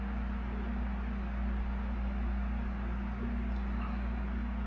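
Electric pedestal fan running with a steady low hum and an even hiss.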